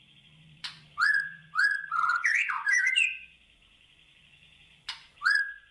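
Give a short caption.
White-rumped shama (murai batu) singing.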